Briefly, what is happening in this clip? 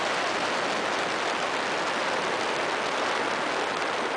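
Chevrolet Camaro SS V8 launching down a drag strip.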